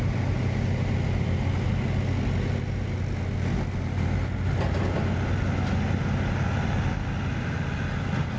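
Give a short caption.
Tractor diesel engine pulling a trolley heavily loaded with wet soil through mud.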